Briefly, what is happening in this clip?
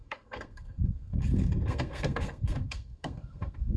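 Socket ratchet wrench clicking in quick runs with pauses between them, tightening the nuts at the top of the front strut on a Mini Cooper. A few dull knocks come in among the runs.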